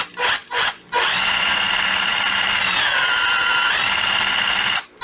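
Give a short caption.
Panasonic EZ74A1 cordless drill driver's motor whining, first blipped on the trigger in four short bursts.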